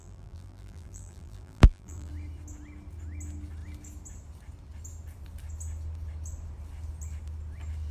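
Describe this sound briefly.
Birds chirping.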